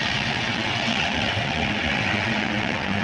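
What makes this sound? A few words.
bus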